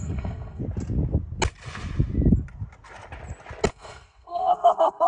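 Two shotgun shots about two seconds apart from a Beretta over-and-under fired at clay targets. Near the end comes a louder, rapid run of short pitched yelps, about six a second.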